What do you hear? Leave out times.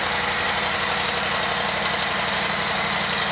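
Harley-Davidson Heritage Classic's Milwaukee-Eight 114 V-twin idling steadily through Cobra aftermarket pipes, just after being started.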